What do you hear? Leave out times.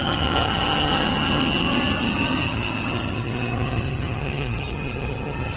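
Twin-engine jet airliner taking off, its engines running loud with a high whine that falls slowly in pitch.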